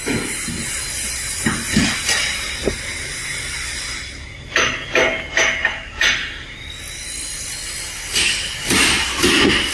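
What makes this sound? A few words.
knocking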